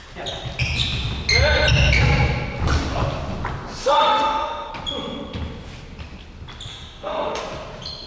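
Players' voices echoing in a large hall, with low thuds of footsteps on a wooden badminton court, heaviest about one and a half seconds in.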